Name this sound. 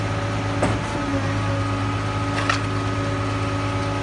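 concrete pump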